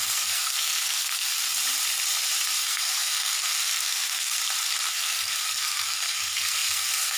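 Masala-stuffed brinjals sizzling steadily in hot oil in a non-stick kadhai, with a spatula pushing and turning them a few times.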